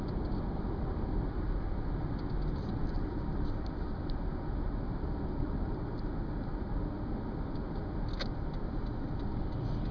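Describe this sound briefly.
Car driving on a highway, heard from inside the cabin: steady road and engine noise.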